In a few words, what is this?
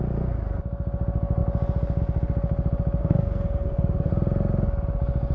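motorcycle engine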